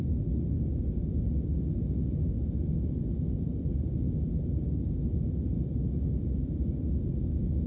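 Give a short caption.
Cabin noise of an Airbus A320neo in flight, heard from a window seat: a steady, deep rumble of the Pratt & Whitney geared turbofan engines and airflow, with a fainter hiss above it and no change in level throughout.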